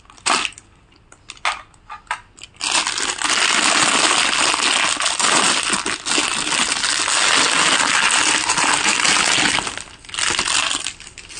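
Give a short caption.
Packaging being handled and torn open: crinkling and tearing in long bouts, with sharp clicks in between and short pauses.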